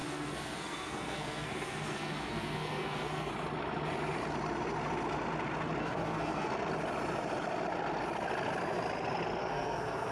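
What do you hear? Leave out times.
A pair of Class 37 diesel-electric locomotives, each with an English Electric 12-cylinder engine, working hard at full power as they pull a test train away.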